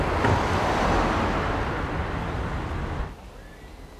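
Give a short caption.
Street traffic.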